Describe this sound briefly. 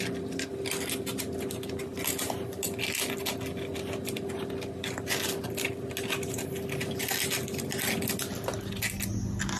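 Light, irregular clicks and ticks of a flat steel rewind spring and a plastic recoil-starter pulley being handled as the spring is worked into the pulley of a lawnmower pull-cord assembly.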